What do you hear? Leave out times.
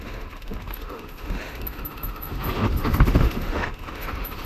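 Mountain bike ridden over a rooty trail: the freehub ratchet ticks and the bike clatters over roots.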